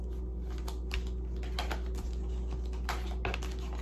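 Tarot cards handled and shuffled in the hands: a scattering of light, irregular clicks and taps of card edges, over a steady low hum.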